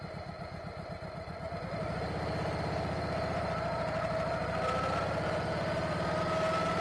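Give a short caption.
Motorcycle engine ticking over with an even, pulsing throb.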